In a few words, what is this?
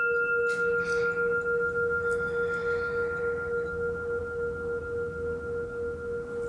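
singing bowl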